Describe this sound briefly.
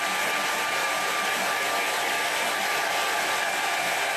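Handheld hair dryer running steadily, blowing air onto a wet watercolour painting to dry it: an even rush of air with a steady fan whine.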